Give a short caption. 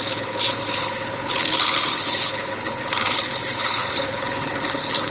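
Wood lathe running with a steady motor hum while a sharp chisel cuts the spinning snakewood pen blank down to a round barrel.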